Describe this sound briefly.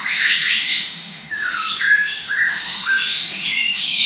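Several forest birds calling and singing at once. Quick runs of high repeated notes overlap with lower slurred whistles, and a Dark-necked Tailorbird's call is among them.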